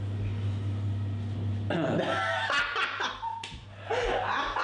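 A steady low hum for about two seconds, then men laughing loudly in short, broken bursts.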